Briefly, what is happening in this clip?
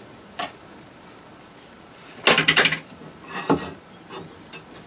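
Knocks and clicks of a steel machine vise being shifted and set on a pillar drill's cast table.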